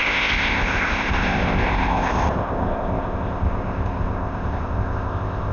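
City street traffic: the hiss of cars passing close by, which cuts off suddenly about two and a half seconds in, then a steady low rumble of traffic.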